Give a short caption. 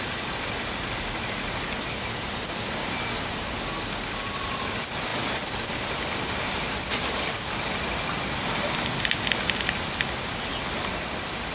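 Many small birds twittering at once: a dense, high-pitched chorus of chirps that goes on without pause.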